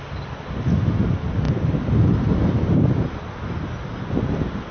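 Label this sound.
wind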